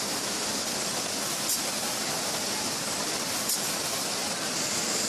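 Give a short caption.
Steady din of pouch-packaging line machinery and conveyors running, a dense, loud hiss.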